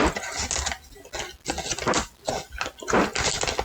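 Plastic candy bag of Starburst jelly beans crinkling quietly in three short bursts as fingers rummage in it for a bean.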